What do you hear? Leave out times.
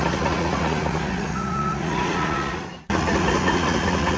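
Shantui DH17 C3 crawler bulldozer's diesel engine running steadily as it pushes and grades loose soil, growing louder as the machine comes close.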